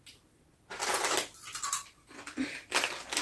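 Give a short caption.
Plastic crisp packet of Pom-Bär ketchup crisps rustling and crinkling as it is opened, passed and reached into. The rustling comes in short spells.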